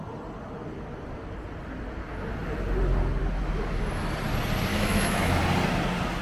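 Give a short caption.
Road traffic passing steadily, car engines and tyres on asphalt.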